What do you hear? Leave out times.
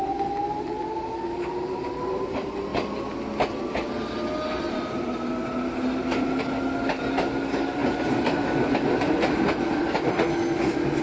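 Izu Kyuko 8000 series electric train, heard from inside the car, accelerating.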